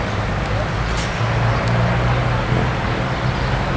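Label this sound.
vehicle engine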